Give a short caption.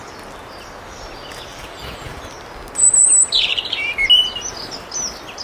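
Small songbirds chirping and calling over a steady outdoor hiss.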